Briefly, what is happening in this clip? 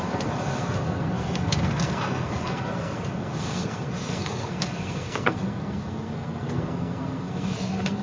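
Steady engine and tyre noise heard from inside a moving car.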